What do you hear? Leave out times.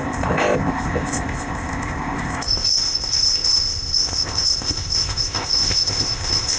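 A small pet animal's short, quick, breathy noises and snuffles.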